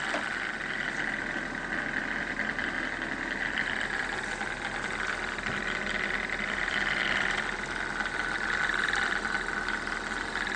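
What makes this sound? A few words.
Stirling engine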